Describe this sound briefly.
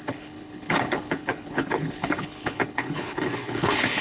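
Plastic cover and housing parts of a Brother VX-1120 sewing machine being handled and pressed back together, an irregular run of sharp plastic clicks, taps and knocks as the cover is fitted onto its clips.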